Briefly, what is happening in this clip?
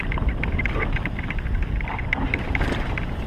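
Wind rushing over a helmet-mounted camera's microphone, with mountain bike tyres rumbling and the bike rattling over a bumpy dirt trail at speed.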